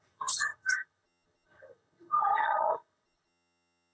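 Two short hissy sounds, then a cat meowing once, loudly, for under a second about two seconds in.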